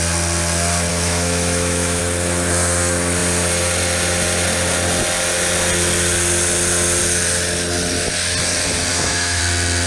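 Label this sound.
outboard motor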